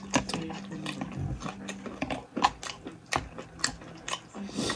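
A person chewing and crunching a mouthful of salad greens and chicken, with many short sharp crunches; a faint steady low hum runs underneath.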